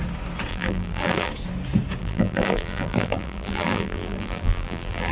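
Sealed chipboard flooring being picked apart and pulled up by hand: faint, scratchy scrapes and crumbling, a short rasp about once a second.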